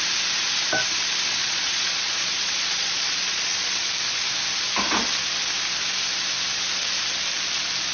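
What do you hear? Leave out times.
Soy-marinated chicken drumsticks sizzling steadily as they pan-fry in oil in a nonstick frying pan. The sizzle swells a few times as more drumsticks are laid into the pan, with a few light clicks.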